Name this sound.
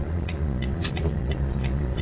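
truck cab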